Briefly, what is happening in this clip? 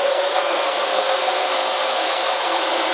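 Face mill on a milling machine's angle head cutting across a metal plate.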